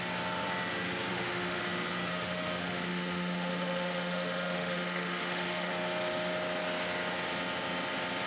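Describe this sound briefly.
FPEC vacuum paddle blender running under power: its electric drive motors, gear reducers and chain drives to the twin paddle shafts make a steady mechanical hum with several held tones.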